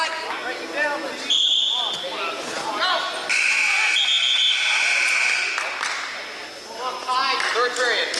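Referee's whistle blasts in a gym: a short high blast about one and a half seconds in, then a longer, slightly lower blast of about two seconds starting about three and a half seconds in, over the murmur of a crowd.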